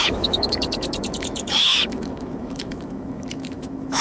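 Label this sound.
owl chick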